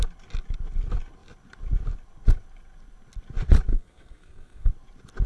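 A bicycle ridden fast over a rough dirt track, with a low rumble and irregular thumps and rattles as the bike jolts over bumps.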